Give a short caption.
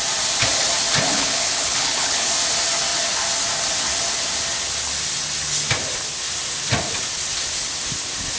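Steam hissing steadily from standing steam locomotives in steam, with occasional faint clicks.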